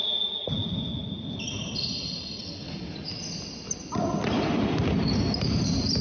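Basketball bouncing on a sports-hall floor during play, with players' footsteps; the activity gets louder about three and a half seconds in as a player dribbles up the court.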